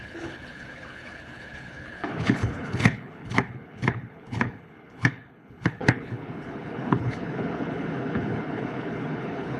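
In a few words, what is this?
kettle and knife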